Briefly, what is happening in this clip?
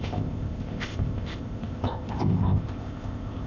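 Vehicle engine idling with a steady low hum, with scattered light clicks and knocks over it.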